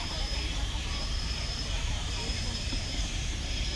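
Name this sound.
outdoor ambience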